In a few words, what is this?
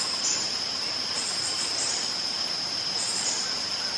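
hawk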